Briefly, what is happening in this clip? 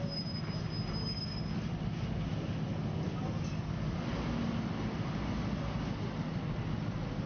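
Heavy-haul truck's diesel engine running with a steady low drone while hauling a railway carriage on a low-bed trailer, labouring under the heavy load on a steep climb.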